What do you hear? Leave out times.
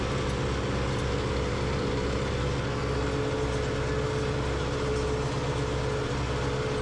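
Diesel engine running steadily at a constant speed, with no change in pitch or load.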